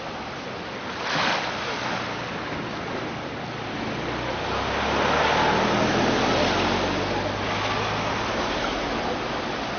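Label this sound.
ocean waves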